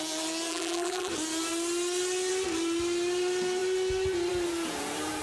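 Motorcycle engine running on the move: a loud, steady drone that sinks, creeps upward and steps up and down in pitch several times as the speed changes, with a hiss of wind and road behind it.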